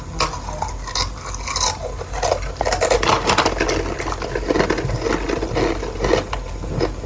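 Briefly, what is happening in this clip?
Two people crunching and chewing mouthfuls of Takis rolled tortilla chips.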